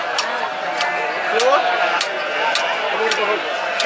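Wooden treadle spinning wheel in use while wool is spun, giving a sharp click about every half second or so, six in all, over a murmur of voices.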